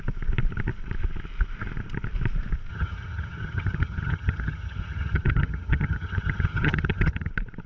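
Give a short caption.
Mountain bike ridden over rough dirt singletrack, picked up by a handlebar-mounted camera: a continuous clatter of rapid knocks and rattles from the bike jolting over roots and bumps, over a low rumble of tyres on dirt.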